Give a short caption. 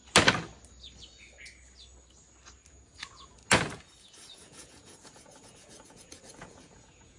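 A few sharp knocks of a cleaver and fish on a wooden stump chopping block.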